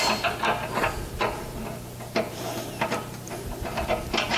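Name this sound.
bolts and washers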